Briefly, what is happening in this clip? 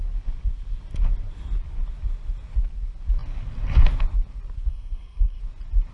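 Casting with a spinning rod and reel.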